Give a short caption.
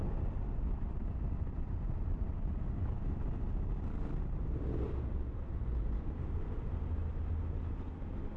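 Motorcycle engine running under way, heard from on the bike with wind noise, its pitch rising and falling with the throttle.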